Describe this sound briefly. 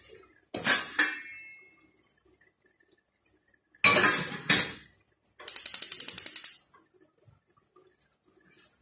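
Metal cookware clattering: several sharp knocks of pot and lid.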